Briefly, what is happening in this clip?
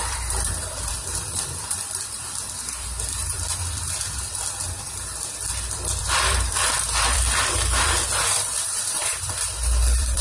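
Layered Moroccan flatbread (melwi) frying in a lightly oiled non-stick pan, a faint steady sizzle.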